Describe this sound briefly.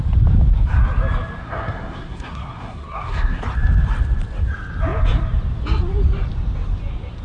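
A Boxer mix dog vocalising in short bursts as it plays.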